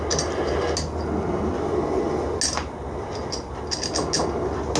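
Light metal clicks and clinks of small parts being handled and fitted by hand in a milling machine's head, with the sharpest click about two and a half seconds in and a few quick ones near the end.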